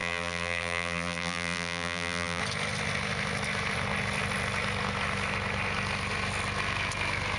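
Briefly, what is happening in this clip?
White 4-155 tractor's diesel engine running steadily under load, driving a tractor-mounted snowblower that is throwing snow.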